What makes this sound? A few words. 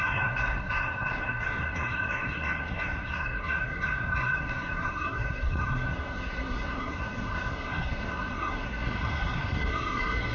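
track machine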